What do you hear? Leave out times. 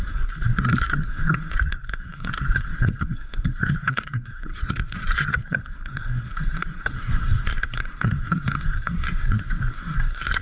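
Drift trike rolling and sliding over snow, a continuous low rumble with a steady mid-pitched whirr and frequent knocks and rattles from bumps, picked up by a GoPro riding on the trike with wind buffeting its microphone.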